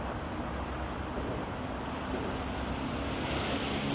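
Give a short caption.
Steady rumble of highway traffic on an elevated interchange.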